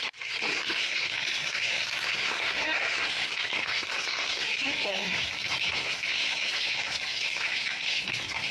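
Battered chicken strips deep-frying in hot oil, a steady dense crackling sizzle. The sound drops out for a split second near the start.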